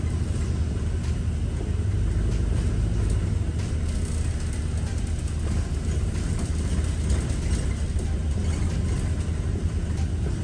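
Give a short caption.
Steady low drone of a London bus's engine and running gear heard from inside the cabin, with occasional faint clicks.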